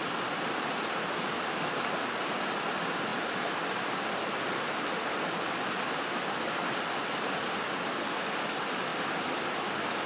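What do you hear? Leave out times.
Shallow stream rushing over rocks, a steady splashing rush of water.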